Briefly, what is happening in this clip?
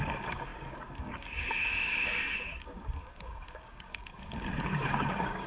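Scuba diver breathing through a regulator underwater.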